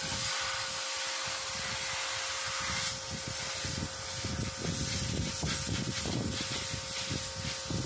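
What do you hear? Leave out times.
Electric pressure washer running, its jet hissing steadily onto the wooden slats of a garden table over a steady hum.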